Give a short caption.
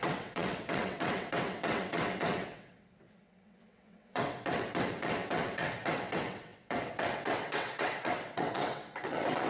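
Welding arc crackling in bursts on the car's steel body panel, over a steady hum.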